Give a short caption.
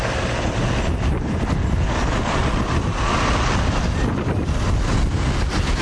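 Wind buffeting the microphone, a loud steady rumble, over the sound of a Class 158 diesel multiple unit running on the line below.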